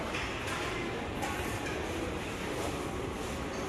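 Steady low rumble of a large indoor hall's ambience, with faint light ticks scattered through it.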